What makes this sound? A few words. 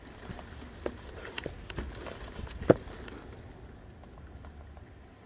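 rain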